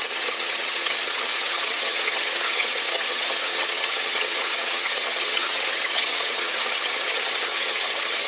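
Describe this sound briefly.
Buñuelos de viento (choux-dough fritters) deep-frying in hot oil in the bowl of a programmable multicooker: a steady sizzle with fine crackling.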